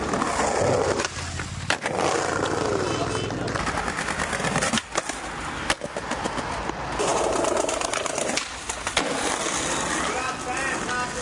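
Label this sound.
skateboard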